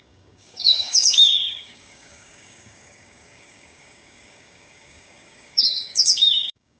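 A bird chirping: two short bursts of high, quick chirps, about half a second in and again near the end, with little else between them.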